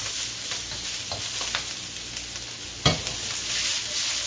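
Fried pork belly pieces with onion and leeks sizzling in hot oil in a metal wok as they are stir-fried. A spatula scrapes and clacks against the pan several times, with one louder clank about three seconds in.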